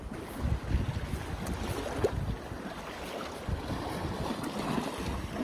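Wind rumbling on the microphone in gusts, over small waves washing against a rocky sea shore.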